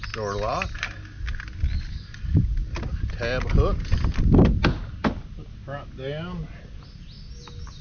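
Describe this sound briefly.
Hands pressing and knocking a plastic door trim panel of a Ford F-350 into place.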